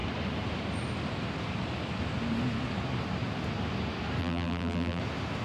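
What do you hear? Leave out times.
Steady city traffic and construction-site noise: a continuous rumble and hiss with no distinct events.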